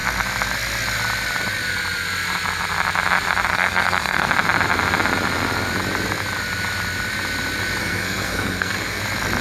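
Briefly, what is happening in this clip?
Electric motors and propellers of a small camera drone, heard through its onboard camera: a steady high whine that wavers slightly in pitch, with a buzzy rattle.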